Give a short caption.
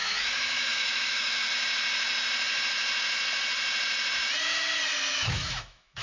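Cordless brushless drill driving a long bit through the wall behind an outlet box. The motor whines in two long runs with a short stop between them.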